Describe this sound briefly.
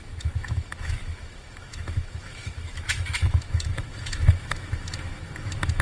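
Giant Faith 2 downhill mountain bike rattling and knocking as it runs over a rocky dirt trail, with wind rumbling on the helmet camera's microphone throughout.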